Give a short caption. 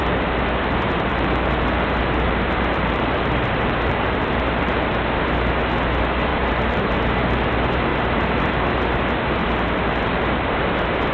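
Loud, steady hiss of static from an analog FPV video receiver's audio channel, even and unchanging, with a faint thin whistle running through it for most of the time.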